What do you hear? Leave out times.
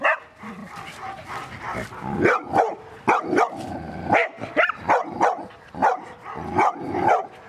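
Puppies barking over and over in quick runs of sharp barks.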